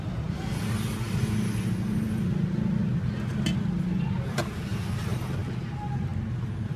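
Steady low rumble of road traffic, with two sharp knocks close together about halfway through.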